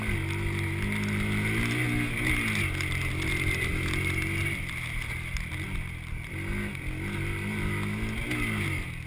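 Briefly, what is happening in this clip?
Honda TRX90 quad's small four-stroke engine being ridden hard, its pitch rising and falling over and over as the throttle is opened and closed.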